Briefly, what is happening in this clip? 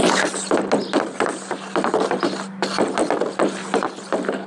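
Hockey stick blade working pucks across a plastic shooting pad.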